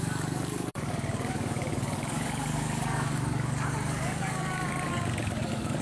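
Small motorcycle engine running steadily while pulling a passenger sidecar carriage, heard from aboard. The sound cuts out for an instant about a second in.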